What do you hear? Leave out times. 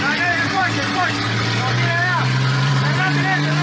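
Six-cylinder car engine racing on dirt, heard from inside the car, its pitch climbing in long pulls and dropping back several times.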